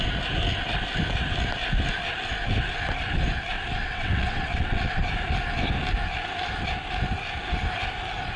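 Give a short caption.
Steady motor drone of a power ice auger drilling through lake ice, with wind buffeting the microphone.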